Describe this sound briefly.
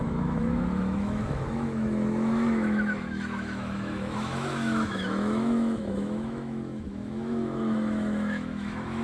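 Pickup truck V8 engines revving hard through burnout donuts.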